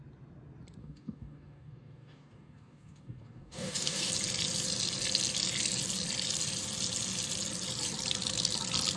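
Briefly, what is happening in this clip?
Kitchen faucet running, rinsing dye off a freshly dyed knife handle scale held under the stream.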